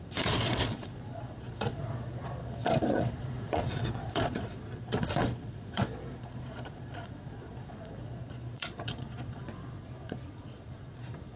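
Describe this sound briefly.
Scattered metallic clicks and clinks from an aluminium amplifier chassis, a small transformer and wires being handled and fitted together by hand.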